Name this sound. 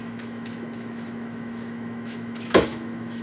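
bike rack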